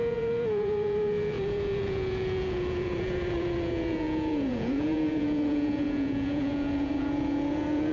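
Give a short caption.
Middleweight supersport race motorcycle's engine at race pace, heard from on board.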